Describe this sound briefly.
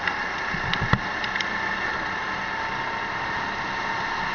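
Onboard sound of a racing kart's engine running at full throttle in a pack of other karts, its pitch climbing slowly as it accelerates along the straights and dropping back into the corners.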